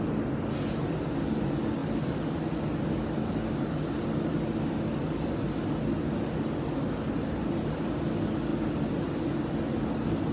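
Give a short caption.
Paint spray gun hissing in long continuous passes as the first coat of red paint goes on.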